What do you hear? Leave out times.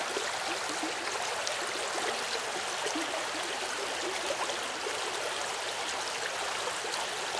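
Small river running over rocks: a steady, even rush of water, mostly high and hissy with little deep rumble.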